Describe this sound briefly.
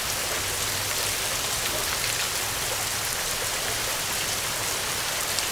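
Steady rain falling: an even, unbroken hiss with countless small drop impacts ticking through it.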